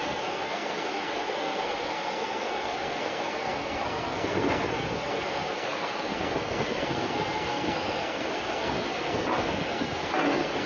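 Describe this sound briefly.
Steady mechanical hum throughout.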